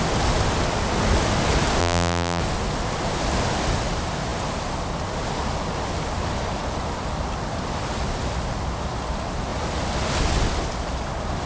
Wavre, Belgique - Wind !!
A terrible terrible wind, blowing into the arbours.